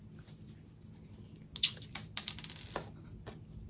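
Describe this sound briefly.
Small plastic food-colouring dropper bottle being worked open by hand.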